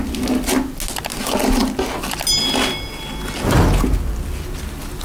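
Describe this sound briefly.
Glossy green slime being squeezed, stretched and folded by hand: a continuous run of small sticky clicks and crackles.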